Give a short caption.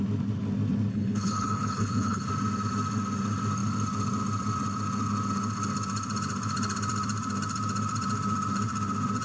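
Century-old metalworking lathe running with a steady low hum while a tool cuts into the bore of the spinning drawbar. A high-pitched whine from the cut comes and goes.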